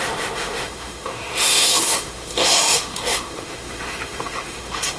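A person slurping instant cup noodles off chopsticks: two short hissing slurps about a second apart, each around half a second long, followed by a few faint clicks.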